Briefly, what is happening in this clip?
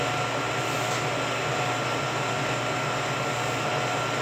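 Vertical milling machine running steadily, its motor and spindle humming with a constant whine as the cutter mills a keyway into the hub of a pump impeller.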